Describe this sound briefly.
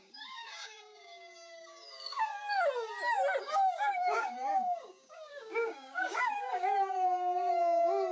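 German shorthaired pointers howling, long wavering howls with more than one voice overlapping, answering a recording of their own howling.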